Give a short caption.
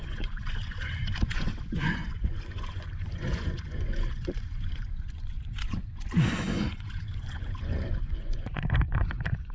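Sea water sloshing and splashing against a boat's hull and a large sea turtle alongside it, over a steady low rumble.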